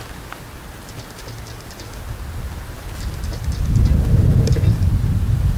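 Wind buffeting the microphone: a low, noisy rumble that builds about halfway through and is loudest near the end.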